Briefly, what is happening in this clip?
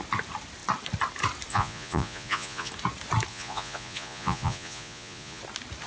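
A ridden horse moving on sand arena footing.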